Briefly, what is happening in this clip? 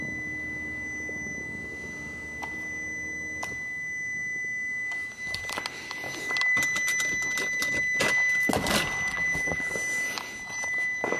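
Handling sounds of someone moving about inside a car's cabin: rustling, clicks and a few knocks.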